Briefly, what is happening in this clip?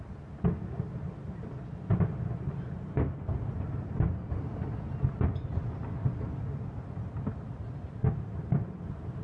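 Aerial firework shells bursting.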